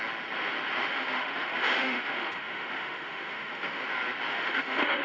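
Steady static hiss from a CB radio receiver's speaker between transmissions, on an open channel with no one talking.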